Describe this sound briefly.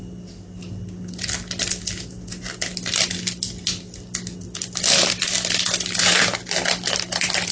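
Plastic card sleeves and a clear plastic tray crinkling and rustling as trading cards are handled and shuffled, in irregular spells of quick sharp rustles.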